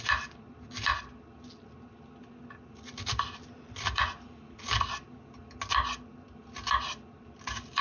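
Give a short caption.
Global stainless-steel knife chopping an onion on a bamboo cutting board.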